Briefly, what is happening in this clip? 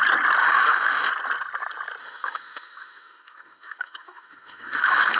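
A scuba diver's exhaled breath leaving the regulator as a rush of bubbles underwater.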